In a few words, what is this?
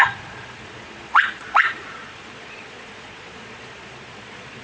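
turkey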